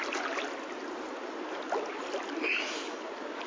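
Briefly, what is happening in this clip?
River water sloshing and lapping close around a camera held at the surface by a swimmer.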